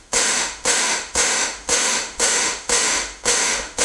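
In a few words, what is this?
BB pistol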